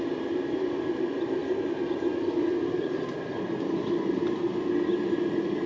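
Homemade crucible furnace running, a steady roar with a low hum that holds even throughout.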